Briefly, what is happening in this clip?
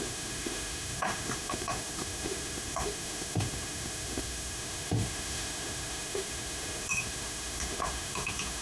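Eating sounds: a metal fork clicking and tapping at irregular moments against a glass bowl of noodles, with a few soft, duller mouth and handling sounds between.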